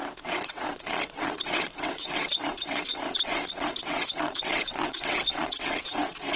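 Bow drill being worked with slow, light strokes to burn in the set: the bow runs back and forth in a steady rhythm of about five strokes a second, and the spindle rasps and squeaks against the hearth board and the fatwood bearing block.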